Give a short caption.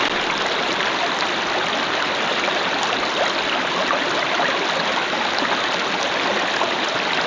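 Small rocky forest stream flowing over stones, a steady rush of water.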